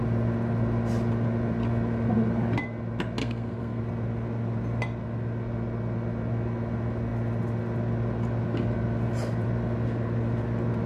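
Steady electrical hum of a kitchen appliance: a low drone with a higher tone above it. A few light clicks and clinks, likely the frying pan being handled, come between about two and five seconds in.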